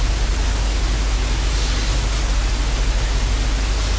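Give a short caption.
Steady hiss of a recording's noise floor with a low hum underneath, unbroken through a pause in the narration.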